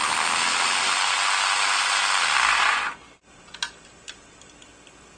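Dremel rotary tool running hard against the turbine shaft of a homemade soda-can jet engine, a loud steady rattling whirr that cuts off abruptly about two and a half seconds in. A couple of light clicks follow.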